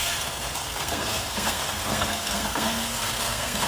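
Chicken pieces sizzling steadily in very hot oil with ginger, garlic and spices in a frying pan, stirred with a spoon that scrapes the pan now and then.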